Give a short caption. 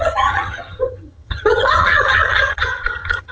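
A person laughing and talking.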